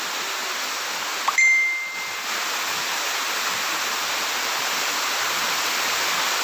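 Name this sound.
ding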